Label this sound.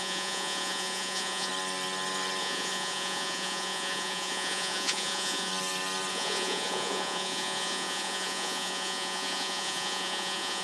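engine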